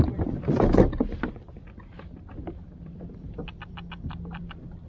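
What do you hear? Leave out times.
Fishing reel being worked while hooked cencaru (torpedo scad) are hauled up.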